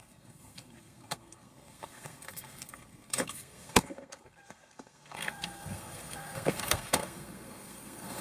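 Clicks and knocks of handling inside a parked car over a low rumble. The loudest is a sharp click a little past three and a half seconds in. A steady rush of noise then builds toward the end.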